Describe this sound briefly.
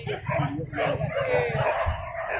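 Hunting dogs yelping and whining in short, sliding calls, with people's voices mixed in.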